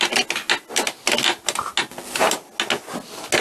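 Plastic Play-Doh Perfect Pop Maker creaking under hard downward pressure on its plunger as dough is forced into the lollipop mould: a rapid, irregular run of sharp clicks and creaks.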